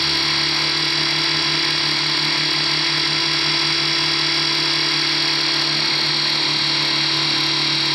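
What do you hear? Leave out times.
Align T-Rex 600 Pro radio-controlled helicopter in flight, heard from a camera mounted on the helicopter itself: its drivetrain and rotor make a loud, steady whine with a lower hum beneath.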